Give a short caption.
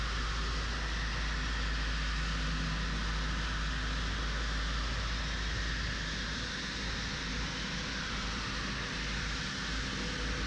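Towbarless pushback tug running as it pushes a Boeing 787-9 Dreamliner back by its nose gear, mixed with the airliner's jet engine noise; a loud, steady rumble with a few faint whining tones that drift in pitch.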